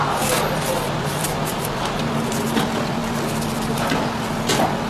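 A long knife slicing raw beef on a cutting board: a few short, sharp clicks over a steady low hum and hiss.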